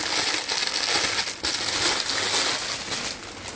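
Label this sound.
plastic bag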